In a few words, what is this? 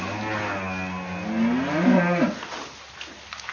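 cow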